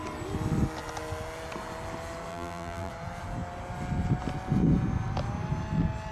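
Electric motor and pusher propeller of an FX-79 Buffalo flying wing droning in flight as it climbs, a steady whine that rises in pitch near the end. Low gusts of wind on the microphone about half a second in and again about four and a half seconds in.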